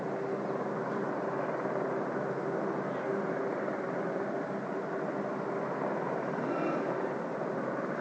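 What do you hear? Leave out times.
Two distant helicopters hovering overhead: a steady drone with a low hum.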